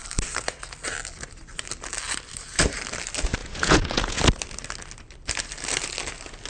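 Clear plastic wrap being peeled and torn off a perfume box, crinkling and crackling, with a few louder rips.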